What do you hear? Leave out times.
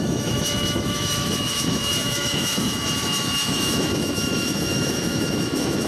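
Nitro-engined Align T-Rex 600 RC helicopter flying: a steady high engine-and-rotor whine that rises and falls a little in pitch as it manoeuvres, over a low rushing noise.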